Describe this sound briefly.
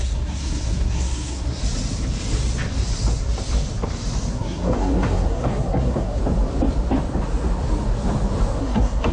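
Narrow-gauge steam train heard from an open carriage.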